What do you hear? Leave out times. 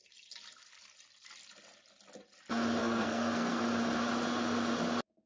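Milk pouring into a plastic blender jar.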